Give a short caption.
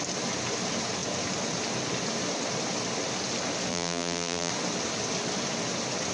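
Steady, even rush of water with a bright hiss, unbroken throughout.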